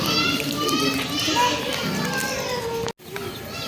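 Children's voices talking and playing, with a sudden break to silence about three seconds in.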